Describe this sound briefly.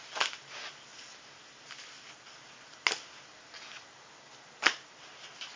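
Paper being handled: printed sheets and stapled booklets laid down and shuffled.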